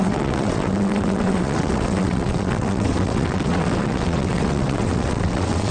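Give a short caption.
Multirotor drone's motors and propellers running.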